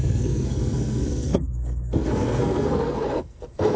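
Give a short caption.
Drill running a 2-inch hole saw through the wall of a sump basin to cut the pump's discharge hole: a steady motor hum with grinding and scraping from the cut.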